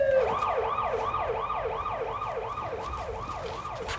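Emergency-vehicle siren: a falling wail that switches about half a second in to a fast yelp, rising and falling about three times a second, slowly fading away.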